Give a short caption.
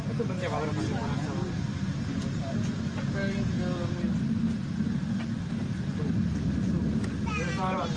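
Steady low rumble of a passenger train running on the tracks, heard from inside the carriage.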